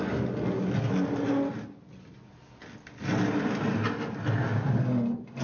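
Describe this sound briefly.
A heavy wooden box pushed by hand across a concrete floor, scraping and grinding in four long strokes with short pauses between them, each stroke carrying a low droning hum.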